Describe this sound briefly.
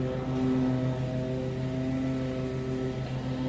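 Lawn mower engine running steadily, a low hum with a rapid flutter.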